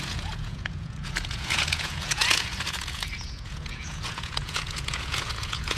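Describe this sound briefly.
Dry fallen leaves rustling and crackling in irregular short bursts as a young monkey forages through the leaf litter, over a steady low rumble.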